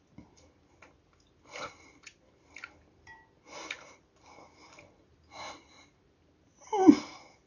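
A person eating chicken noodle soup from a spoon: soft chewing and sipping sounds every second or two, and one louder mouth sound about six and a half seconds in.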